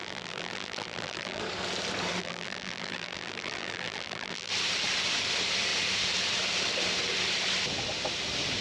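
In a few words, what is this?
water splashing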